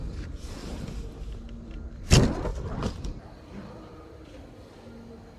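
Homemade bamboo bow loosing a flaming arrow: one sudden, loud snap of the string about two seconds in, fading over about a second.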